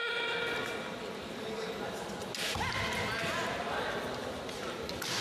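Kendo fighters' kiai shouts: a long yell about half a second in and another, rising in pitch, about two and a half seconds in. Sharp cracks come about two and a half seconds in and again near the end, from bamboo shinai strikes and stamping feet on the wooden floor.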